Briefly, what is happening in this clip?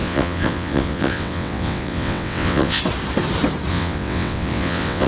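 Freight train hopper cars rolling past close by: a steady rumble with rapid clicks and bangs of steel wheels over rail joints.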